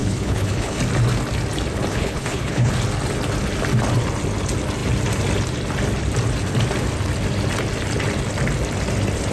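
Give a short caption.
Chicken and chickpeas in tomato sauce simmering and sizzling in a frying pan.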